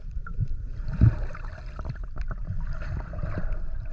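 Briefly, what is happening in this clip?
Muffled underwater water noise picked up by a submerged action camera: gurgling and sloshing as the swimmer moves through the water, with scattered sharp clicks and knocks.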